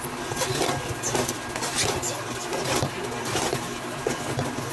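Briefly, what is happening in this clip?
Wire balloon whisk beating thick cake batter in a stainless steel bowl: irregular clicks and scrapes of the wires against the bowl, with a few louder knocks.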